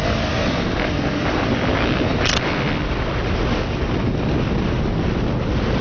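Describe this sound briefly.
Off-road motorcycle engine running as the bike rides along a dirt trail, mostly buried under steady wind rumble on the helmet-mounted microphone.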